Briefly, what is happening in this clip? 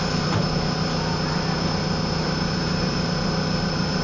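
Steady hum of a tram heard from on board.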